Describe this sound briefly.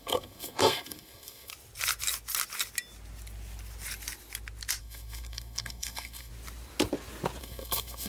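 A knife slitting the seals of small cardboard speed-cube boxes and the boxes being torn open. Irregular sharp scrapes, rips and clicks come and go.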